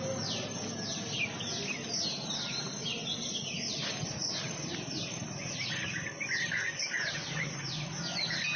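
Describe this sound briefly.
Outdoor rural ambience: insects keep up a steady high-pitched drone while birds chirp in many short calls throughout.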